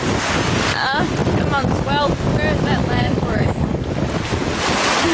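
Strong wind buffeting the microphone over rushing, breaking sea around a small sailing yacht. A few short, wavering high sounds come through in the first half, and a louder rush of water rises near the end.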